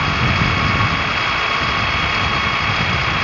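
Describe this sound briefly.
Fire engines running at the scene.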